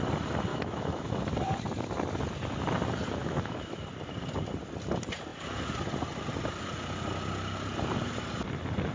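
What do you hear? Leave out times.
Wind rushing and buffeting over the microphone of a moving motorcycle, with the ride's engine and road noise underneath.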